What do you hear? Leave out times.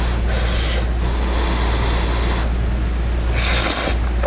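Eating sounds.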